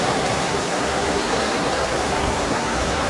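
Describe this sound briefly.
Distant Shinkansen bullet train running along an elevated viaduct.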